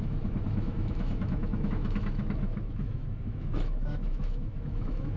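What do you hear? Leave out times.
Cat 963K track loader's diesel engine running steadily under working load, heard from the operator's position.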